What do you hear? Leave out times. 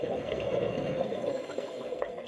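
Scuba diver breathing through a regulator underwater.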